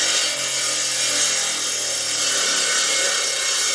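Homemade solar-powered circular-saw lumber mill cutting through a log: a loud, steady hiss of the blade in the wood over the low hum of the saw's motor.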